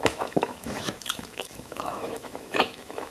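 Close-miked chewing and biting of lechon paksiw (roast pork stewed in a vinegar sauce), eaten by hand: irregular sharp wet mouth clicks and short crackles as the meat is torn and chewed.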